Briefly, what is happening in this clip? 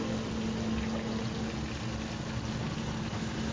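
Onion, garlic and tomato sautéing in hot oil in a steel wok.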